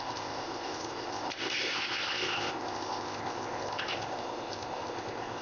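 Flour-dredged herring fillets frying in oil in a nonstick pan, a steady sizzle. About one and a half seconds in comes a burst of rattling and knocking lasting about a second, with a shorter one a little past the middle.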